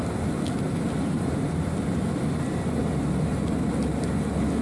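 Steady low rumble of outdoor background noise, with a few faint short clicks.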